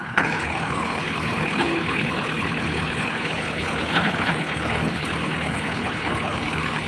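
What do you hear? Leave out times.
JCB 3DX backhoe loader's diesel engine running steadily while the backhoe digs, with several sharp knocks scattered through.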